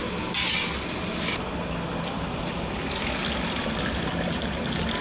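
A long spatula stirs masala frying in oil in a large iron kadhai, with a short sizzling scrape about a second in. Then thick cooked tomato paste is poured from a steel bowl into the hot masala, a soft steady wet pouring.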